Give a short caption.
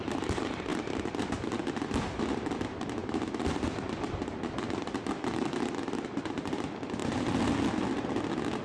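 Fireworks display.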